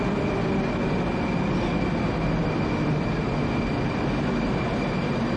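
Metro train pulling into the station, a steady rumble of wheels on rails with a high steady whine that fades about halfway through.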